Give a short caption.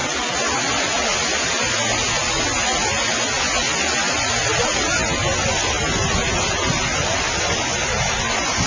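Swimming pool ambience.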